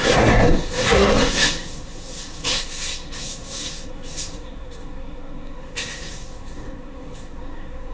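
Rubbing and rustling from hands handling things: two louder strokes about half a second in, then a few softer ones.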